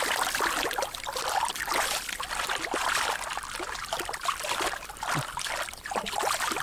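Hands and arms sloshing through shallow muddy water while feeling along the bottom for fish: a continuous run of small, irregular splashes and trickles.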